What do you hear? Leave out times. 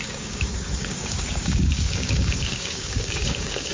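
Battered white fish frying in hot oil in a small cast-iron skillet, the oil sizzling and crackling steadily.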